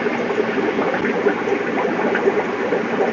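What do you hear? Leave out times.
Aquarium sponge filter bubbling steadily, air rising up its lift tube in a continuous fizzy burble with small pops.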